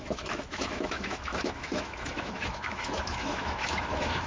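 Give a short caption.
American Guinea Hog cross pigs eating wet grain mash from feed tubs: an irregular, continuous run of wet chomping, smacking and slurping clicks.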